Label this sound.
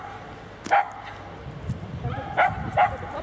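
dog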